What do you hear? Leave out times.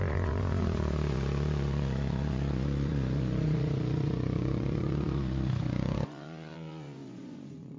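ATV engines.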